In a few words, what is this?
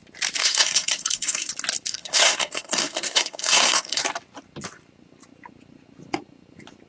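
trading cards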